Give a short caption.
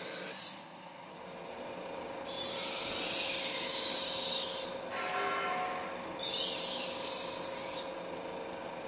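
Steel knife blade ground against a water-fed rotating grinding wheel: a rasping hiss with each pass, over the steady hum of the machine.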